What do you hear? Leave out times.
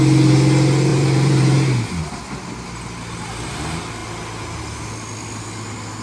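Heavy diesel engine running hard at a steady pitch.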